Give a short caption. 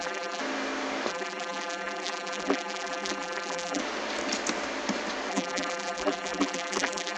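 Scattered sharp clicks of a computer mouse and keyboard keys, single or in quick little runs, over a steady hiss and faint hum from the recording.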